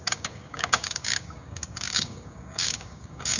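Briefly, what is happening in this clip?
Ratchet clicking in short bursts as a spark plug socket is turned on a Toyota Probox's four-cylinder engine.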